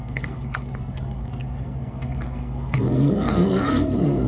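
A cat's low, wavering yowl starts about three seconds in and lasts about two seconds. It is a warning caterwaul at another cat crowding in at the food bowl.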